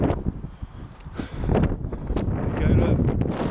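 Wind buffeting the camera microphone with a low rumble, with brief indistinct voices near the start and again about two and a half seconds in.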